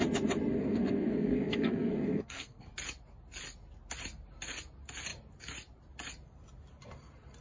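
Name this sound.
wire brush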